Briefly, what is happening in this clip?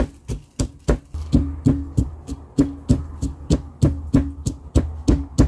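Walnuts being pounded with a pestle in a small brass mortar.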